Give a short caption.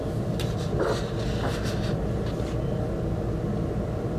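Steady low background hum.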